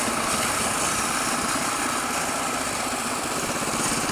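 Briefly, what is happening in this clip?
Mini bike's small engine running under way, with a steady rush of wind on the microphone.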